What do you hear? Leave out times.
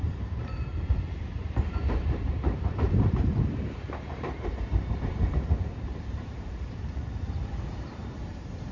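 A Hiroden Green Mover LEX low-floor tram running through the junction, its wheels rumbling and clacking over the rails of the diamond crossing.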